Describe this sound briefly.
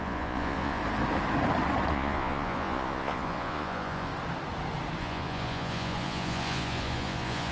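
City street traffic: vehicles passing with a steady hiss of tyres.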